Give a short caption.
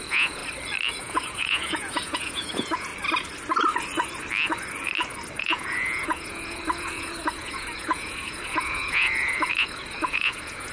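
Wetland ambience in two parts: first a high steady buzz with many short sharp calls.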